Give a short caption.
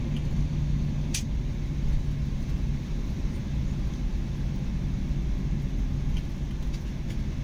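Cabin noise inside a Boeing 747-8 rolling on the ground just after landing: a steady low rumble from the wheels and the GEnx engines at idle, easing off slowly as the aircraft slows.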